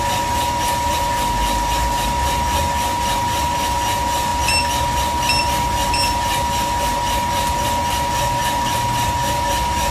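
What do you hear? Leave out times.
Kaleido M10 Sniper Pro electric coffee roaster running mid-roast, its drum motor and exhaust fan giving a steady whine and hum as the beans go through the drying stage, just turning light yellow.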